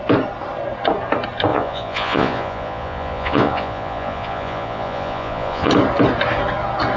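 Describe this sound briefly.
Scattered light metallic clinks and taps of a hand tool on the nuts of the mill's X-axis ball nut holder as they are tightened.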